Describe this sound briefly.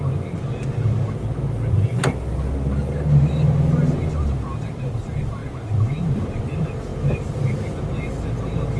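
Steady low road and engine rumble of a moving car, heard from inside its cabin.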